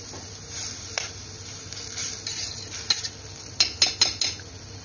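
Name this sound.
cooking pot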